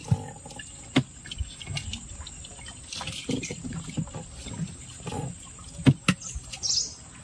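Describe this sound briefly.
Scattered small knocks, clicks and water sounds from a small boat as a baited crab line is hauled in by hand.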